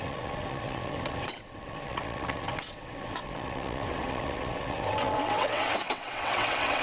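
Ward 1A capstan lathe running with a steady hum, with a few sharp metal clacks as the operator handles the work and the turret tooling. About two-thirds of the way through it grows louder and hissier as the turret tool is fed in.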